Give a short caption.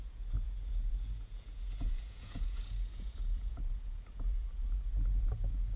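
A mountain bike rides past through snow.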